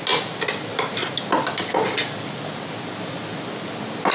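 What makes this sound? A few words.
spoon and bowl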